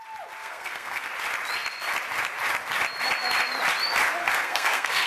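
Audience clapping and applauding, fading in from silence and building up, with a few brief high thin tones over the clapping.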